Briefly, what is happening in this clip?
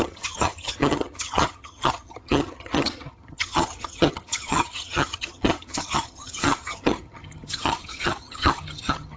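Hard ice cubes dusted with matcha powder being bitten and chewed: a steady run of sharp, loud crunches through the whole stretch.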